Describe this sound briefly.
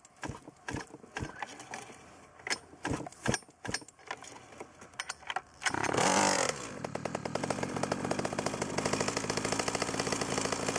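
Two-stroke pocket bike engine pull-started with the choke on: several rattling pulls of the recoil starter.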